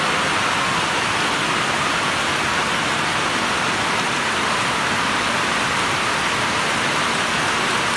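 Heavy rain pouring down onto the leaves of durian and banana trees and the grass: a steady, even hiss of rain that does not let up.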